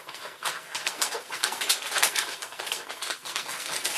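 Clear plastic packaging crinkling and rustling as an exhaust pipe is pulled out of it and unwrapped, a dense run of irregular crackles that grows denser toward the end.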